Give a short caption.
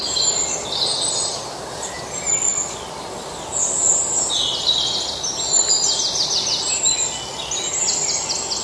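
Birds chirping and calling, with many short calls and fast trills, over a low steady background hiss.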